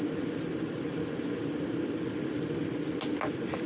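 Steady low background hum, then two sharp clicks close together near the end, the second louder: a precision screwdriver being set down on a desk.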